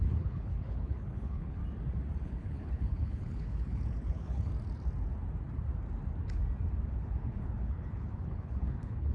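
Steady low rumble of distant city traffic, with a few brief high chirps about two-thirds of the way in and near the end.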